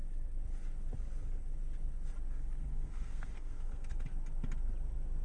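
Car driving at road speed, a steady low rumble of engine and tyre noise with a couple of faint clicks.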